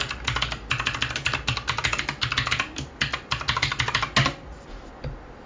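Typing on a computer keyboard: a quick, uneven run of keystrokes, a password entered at a terminal prompt. It stops about four and a half seconds in.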